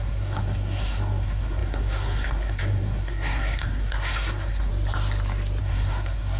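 Pug puppy eating dry kibble from a bowl: faint, scattered crunching with small clicks of kibble against the bowl, over a steady low hum.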